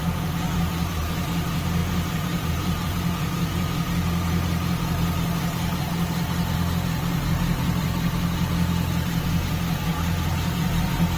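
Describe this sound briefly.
Car's V8 engine idling steadily, a low even hum with no revving.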